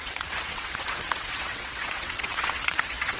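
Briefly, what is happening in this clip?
Rain falling steadily on the forest canopy and leaf litter, with many single drops ticking, and footsteps rustling through fallen leaves.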